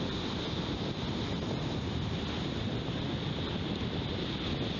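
Wind buffeting the microphone over the steady rush of surf breaking on a sandy beach.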